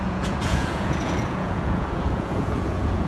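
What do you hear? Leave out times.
City street traffic: a steady low rumble of vehicle engines.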